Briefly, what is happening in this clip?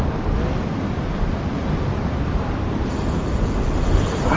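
Wind buffeting the microphone over the steady wash of surf against a saltwater jetty, a dense even rush with heavy low rumble.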